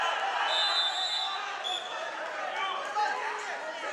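Voices of coaches and spectators shouting in a large sports hall, with a short, steady, high whistle blast about a second in, as the referee stops the ground wrestling.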